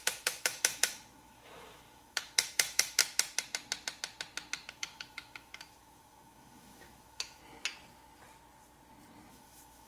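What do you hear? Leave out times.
Small engraving hammer tapping a hand graver to cut scrollwork into a metal plate.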